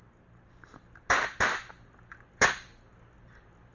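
Three sharp clacks from handling steel tools and the spindle, two close together about a second in and a third a second later.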